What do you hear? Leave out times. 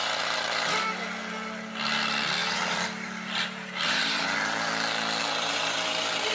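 Off-road 4x4's engine running under heavy throttle as the vehicle wades through deep muddy water. The revs rise in steps several times, over the noise of spray and splashing.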